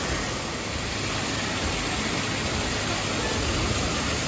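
Small waterfalls cascading over rockwork into a shallow pool: a steady rushing and splashing of water.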